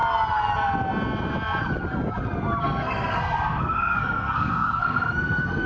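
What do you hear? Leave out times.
Several police and fire-truck sirens wailing at once, their pitches rising and falling and overlapping.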